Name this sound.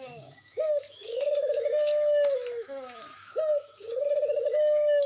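dove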